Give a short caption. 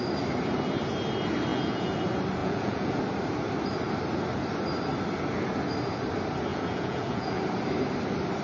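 Indian Railways LHB passenger coaches passing at speed: a steady rumble of wheels on the rails.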